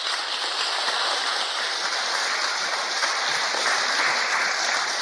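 Audience applauding steadily for several seconds.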